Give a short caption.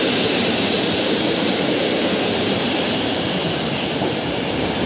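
PKP Intercity EU160 Griffin electric locomotive hauling a passenger train past.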